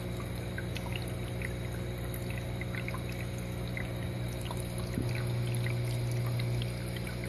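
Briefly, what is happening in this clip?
Aquarium pump and filter running: a steady low hum with water trickling and splashing at the surface.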